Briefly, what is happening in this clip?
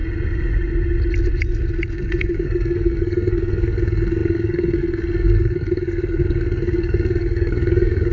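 Motorcycle engine running steadily at low road speed, with uneven low rumble from wind and the rough dirt road.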